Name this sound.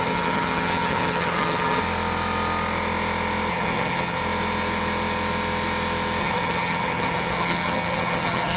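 machine hum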